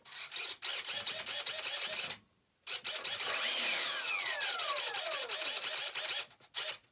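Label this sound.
landing gear retract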